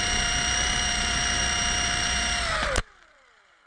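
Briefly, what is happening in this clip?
Blade 120 SR micro RC helicopter's electric motor and rotors whining steadily, heard close up from its onboard camera.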